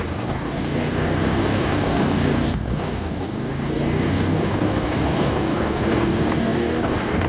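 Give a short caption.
Can-Am ATV engine running under way, its pitch rising and falling again and again as the throttle is opened and eased off. Wind rumbles on the microphone throughout.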